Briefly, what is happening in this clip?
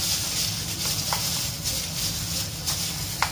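Pork chops being squished and turned by hand in a soy-sauce marinade in a stainless steel bowl, with a scattering of short sharp clicks as meat or hands knock the bowl, over a steady hiss.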